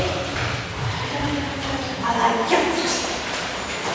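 Indistinct talking echoing in a large room, with light footsteps on the hard floor.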